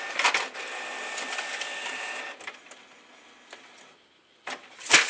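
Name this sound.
printer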